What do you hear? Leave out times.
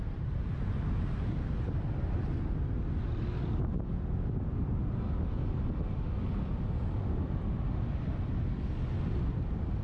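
Steady wind buffeting on an action camera's microphone as it moves through street traffic, over road noise and the engines of passing motorbikes and cars.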